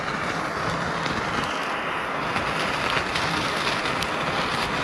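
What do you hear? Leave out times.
Handheld gas torch burning with a steady hiss as its flame sears sauce-topped yellowtail nigiri and the rice beneath, with a few faint crackles.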